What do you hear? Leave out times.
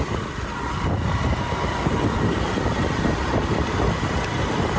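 Motorbike running along a road at a steady speed, its engine and the wind on the microphone making a steady rumble.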